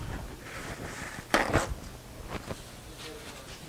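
Handling noise at a work table: two sharp knocks close together about one and a half seconds in, then a few lighter taps.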